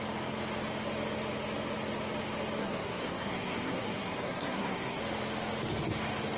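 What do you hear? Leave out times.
Steady electrical hum with a constant hiss, broken by a few faint light clicks.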